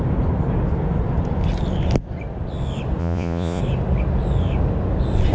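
Wind rumbling on the microphone, with birds calling in the background and two sharp clicks, one about one and a half seconds in and one near the end.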